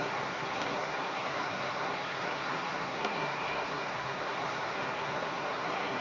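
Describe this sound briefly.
A small engine running steadily at a constant speed, with a steady hum and whine; it starts abruptly.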